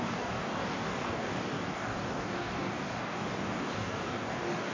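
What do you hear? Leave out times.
Steady city road-traffic noise, with a faint steady hum that comes and goes.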